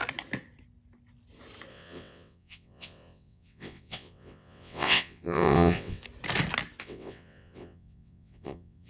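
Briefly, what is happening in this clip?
Scattered small clicks and rustles of hands working stickers and plastic toy track pieces.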